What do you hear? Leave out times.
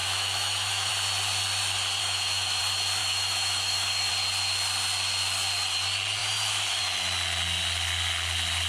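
A motor running steadily and loudly with a high whine and a low hum underneath, typical of an electric power tool.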